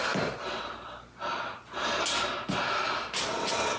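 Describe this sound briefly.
A man breathing hard and gasping through a set of pull-ups.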